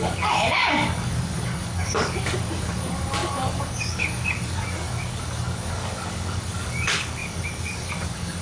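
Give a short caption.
Outdoor ambience of birds.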